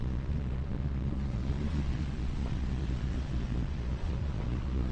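Heavy wind rumbling steadily on the microphone at highway speed, mixed with the running of motorcycle engines.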